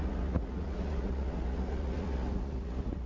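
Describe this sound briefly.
Wind buffeting the microphone over the wash of surf, with a steady low engine hum underneath.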